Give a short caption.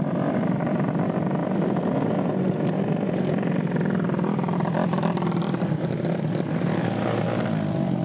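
Racing kart engines running at high revs as karts pass, their pitch rising and falling with the throttle and with each kart going by.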